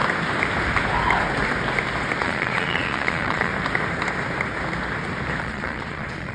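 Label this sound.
applause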